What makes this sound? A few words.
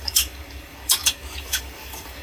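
eating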